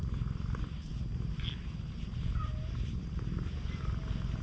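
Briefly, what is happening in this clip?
Domestic cat purring steadily, close to the microphone, while being scratched under the chin: a sign of a content cat.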